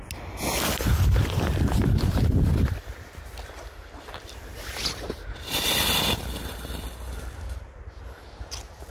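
A few sharp clicks of a lighter, then the ildsøgle firework powder packed into a crackling-ball shell burns off with a loud hissing rush lasting about two seconds. A second, shorter hiss follows a few seconds later.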